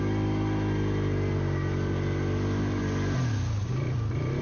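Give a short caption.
ATV engine running under throttle on a muddy trail, its pitch rising and falling several times as the rider gets on and off the gas.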